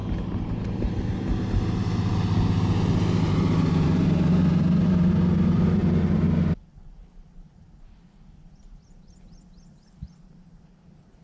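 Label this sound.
engine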